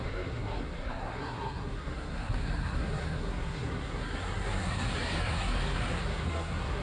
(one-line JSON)
{"title": "通化街, Da'an District - walking in the Street", "date": "2015-06-26 20:37:00", "description": "walking in the Street, Traffic noise, Various shops", "latitude": "25.03", "longitude": "121.55", "altitude": "17", "timezone": "Asia/Taipei"}